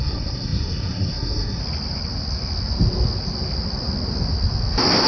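Crickets trilling in a steady high chorus over a low rumble; the sound steps up in loudness suddenly about five seconds in.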